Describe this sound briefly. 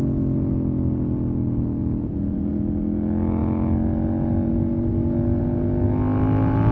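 KTM Duke 790/890 parallel-twin engine through an Austin Racing RS22 de-cat exhaust, ridden on the road.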